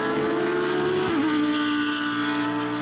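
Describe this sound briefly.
Lamborghini Huracán GT3 race car's V10 engine running hard on track.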